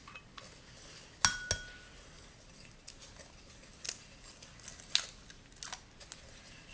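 A wooden spoon stirs egg into flour and sugar in a glass mixing bowl, with scattered light taps and scrapes. About one and a half seconds in there is a sharp clink of glass that rings briefly. An eggshell is cracked over a small glass bowl, giving a few sharper clicks around four to five seconds in.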